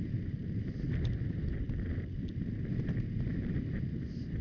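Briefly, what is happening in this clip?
Steady loud wind rumble buffeting a helmet-mounted camera's microphone as the horse goes at speed across grass.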